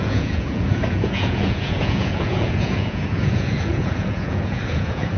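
Covered hopper cars of a CSX freight train rolling past, a steady rumble of steel wheels on rail.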